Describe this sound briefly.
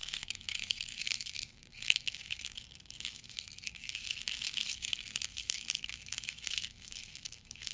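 Foil being crinkled and torn right at the microphone: a dense, steady crackle of many small crinkles and tears.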